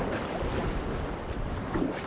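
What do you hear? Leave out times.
Sea water splashing and lapping around a kayak as it is paddled, with wind on the microphone.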